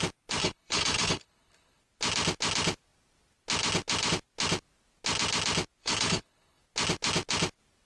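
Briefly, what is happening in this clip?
Computer keyboard keystrokes, typing in quick bursts of clicks word by word.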